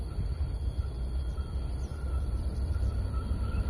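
Low rumble of an approaching diesel-hauled passenger train, still out of sight round the bend, growing steadily louder, with a faint thin whine above it from about half a second in.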